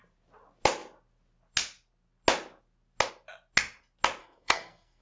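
A series of about eight sharp single impacts, like claps or shots. They come closer together toward the end, from nearly a second apart to under half a second apart.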